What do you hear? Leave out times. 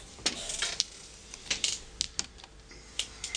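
Mahjong tiles clicking and clacking irregularly as players draw and discard on the table.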